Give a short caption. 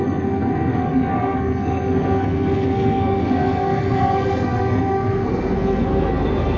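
Train's horn sounding a long sustained chord over the running rumble of the moving train.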